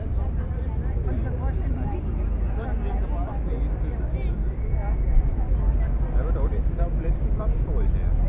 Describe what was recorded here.
On a Boat near the Berliner Dom